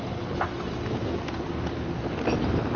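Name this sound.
train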